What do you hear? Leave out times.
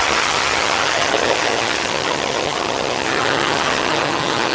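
Floodwater rushing over a street after a sudden thunderstorm, a steady loud wash of water noise.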